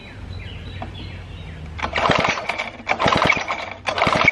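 1950s David Bradley chainsaw cranked over by its pull cord: three quick pulls about a second apart, each a short rattling whir of the starter and engine turning over, without the engine catching. The magneto is giving weak output and no spark.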